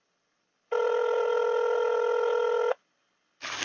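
A telephone ringing once: one steady two-second ring, the signal of an incoming call. It is followed near the end by a short, sharp burst of noise.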